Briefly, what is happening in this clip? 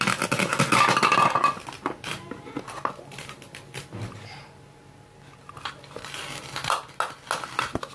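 Hard plastic toy fruit pieces clicking and knocking on a plastic cutting board and plate, with rasping rips of velcro as fruit halves are pulled or cut apart with a plastic knife.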